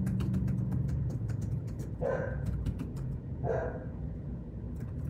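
A dog barks twice, about two seconds in and again a second and a half later, over scattered light clicks like typing on a keyboard.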